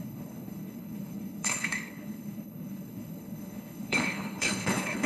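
Metal spoon clinking as tomato sauce is scooped and spread onto burger buns: one light clink about one and a half seconds in, then a quick run of three or four clinks a couple of seconds later.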